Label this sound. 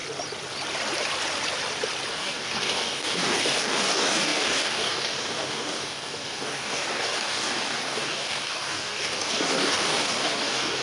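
waves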